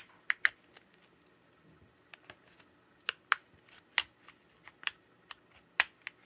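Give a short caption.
Plastic snap clips of a Samsung Galaxy A32 5G's middle case popping free as a plastic opening pick is worked around the frame edge: a string of sharp, irregular clicks.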